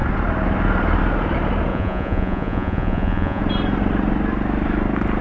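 City street traffic: motorcycles and cars running past at low speed, a steady mixed engine rumble.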